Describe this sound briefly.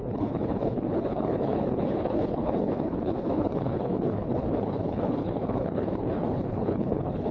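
Wind rushing over the microphone of a motorcycle on the move, with the Honda CB400 Super Bol d'Or's inline-four engine running faintly underneath.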